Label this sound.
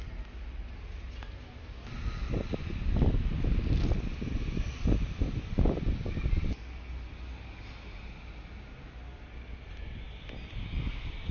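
wind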